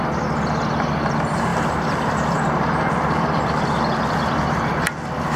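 Steady background rumble with a low hum, with one sharp click a little before the end, after which the noise briefly drops and then returns.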